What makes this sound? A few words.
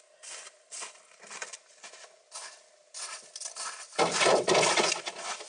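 footsteps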